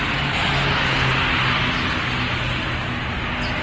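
Steady road noise of a moving vehicle: an even rushing hiss of tyres and wind with a faint low hum.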